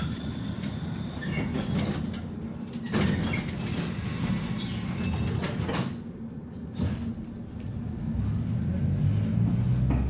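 Interior sound of a 71-619A tram car: a steady low rumble with several sharp knocks and clicks spread through, the rumble growing heavier near the end.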